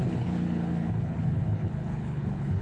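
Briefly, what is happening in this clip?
Mercedes C63 AMG Black Series 6.2-litre V8 with an IPE aftermarket exhaust, heard from inside the cabin, pulling hard through the gears: the engine note climbs in pitch and drops back at each gear change several times, with steadier cruising stretches in between.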